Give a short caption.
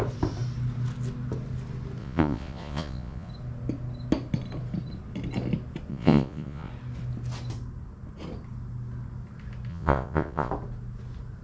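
Scattered metal clinks and knocks of hand tools at work on an ATV wheel and tyre.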